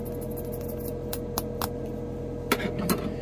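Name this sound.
plastic spoons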